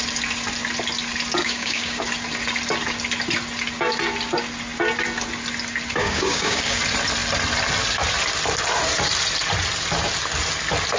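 Chopped onions sizzling as they fry in plenty of oil in a large pot, with scattered clicks and knocks of a utensil against the pot as they are stirred.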